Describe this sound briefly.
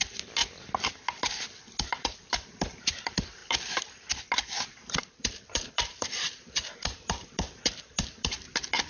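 Wooden pestle pounding garlic in a clay mortar.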